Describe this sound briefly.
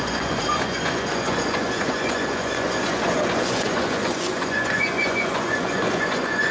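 A 15-inch gauge diesel locomotive runs past with a low engine hum, hauling small freight cars that rumble and click over the rail joints.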